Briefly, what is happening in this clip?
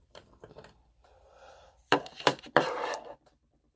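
Makeup compacts and brushes being handled: scattered clicks and taps with short rubbing and rustling.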